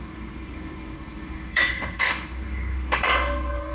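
Stainless-steel spoon and lid clinking against a clay cooking pot as the curry pot is covered: three sharp metallic clinks, and the last one rings on briefly.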